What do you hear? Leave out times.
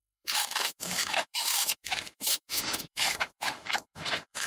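Red panda chewing food held in its paw.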